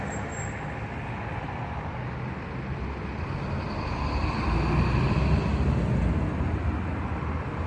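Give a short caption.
Road traffic passing close by: cars and a bus going along the street, their engine rumble and tyre noise swelling and fading as each vehicle passes.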